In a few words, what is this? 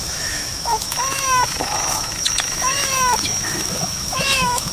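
cat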